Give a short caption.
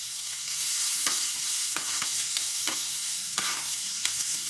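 Chopped capsicum sizzling in a little hot oil in a steel frying pan, the sizzle easing off slightly as it cooks. A steel spoon stirs and tosses the pieces, scraping and clicking against the pan a dozen or so times.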